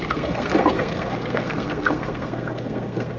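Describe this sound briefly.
Hot oil in a deep fryer bubbling and crackling steadily, with a few sharper pops; the bubbling is moisture cooking out of the food as it fries.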